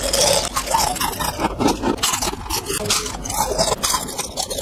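Repeated crunching as a crispy, deep-fried kembang goyang (rice-flour rosette cookie) is bitten into and chewed, many short crisp cracks through the whole stretch.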